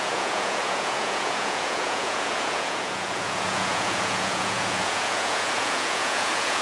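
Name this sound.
stream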